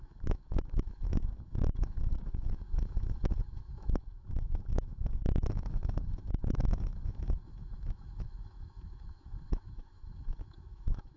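Mountain bike rolling down a rough dirt trail, heard from an action camera riding on the bike: an irregular clatter of knocks and rattles as the bike and camera mount jolt over bumps, over a low rumble. The rattling is thickest in the middle and thins out near the end.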